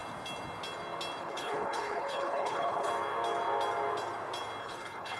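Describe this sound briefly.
A train's air horn blows a series of chord blasts in the distance. The first is faint; the rest are louder and mostly long, with one short blast, and one long blast sags in pitch as it ends. A steady rumble and hiss runs underneath.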